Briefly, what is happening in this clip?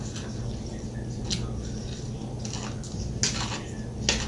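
Soft eating sounds: chewing salad, with a fork clicking and scraping in a plastic takeout salad tray as short scattered clicks. A low steady hum runs underneath.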